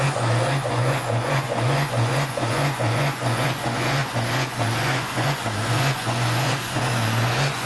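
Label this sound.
tractor engine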